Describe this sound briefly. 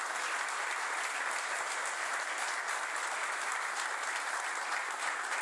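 A roomful of people applauding steadily and loudly: a minute of applause held in place of a minute of silence, in memory of someone who has died.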